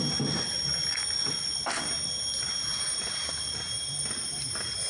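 Steady, high-pitched insect chorus in the forest, with footsteps crunching over leaf litter and twigs in the first half-second and a sharp snap of a twig about two seconds in.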